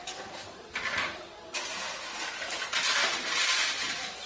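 Rustling and light clattering of paper and plastic plates being handled on a table, a short burst early on, then a denser, louder rustle for about two and a half seconds that dies away near the end.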